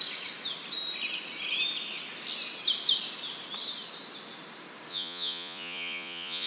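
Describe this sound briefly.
Many small birds chirping and chattering together, with a couple of brief lulls, over a faint steady hiss.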